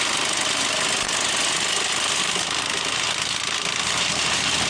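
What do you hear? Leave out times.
LGW 254 compact tractor's engine running steadily under load, driving a Glo-WC 10 PTO branch chipper as branches are fed in and chipped. The chipper's two knives cut the wood, and two hydraulic feed rollers pull the branches in.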